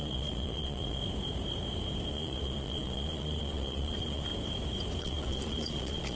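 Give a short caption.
Crickets singing steadily: one continuous high-pitched tone, with a fainter, higher hiss above it, over a low steady rumble.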